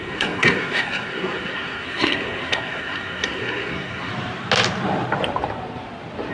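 Utility blade scraping a slate pencil in a few short, sharp scrapes and ticks, the loudest about half a second in and about four and a half seconds in.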